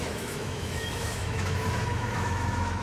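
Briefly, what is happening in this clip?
Freight train of loaded steel-coil cars passing.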